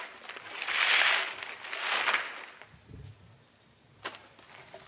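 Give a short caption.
Bundles of dry brushwood twigs rustling and crackling as they are gathered up and handled.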